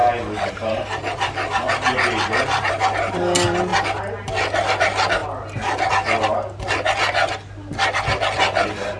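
Wire whisk scraping quickly and continuously around a frying pan, beating a thickening milk-and-flour sauce, with a couple of brief pauses in the second half.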